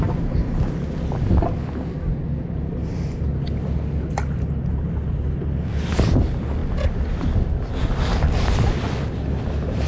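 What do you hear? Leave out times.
Boat engine idling with a steady low hum, wind buffeting the microphone, a couple of sharp knocks and indistinct voices.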